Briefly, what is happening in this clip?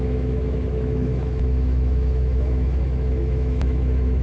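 Diesel engine of a Venetian vaporetto (water bus) running steadily underway.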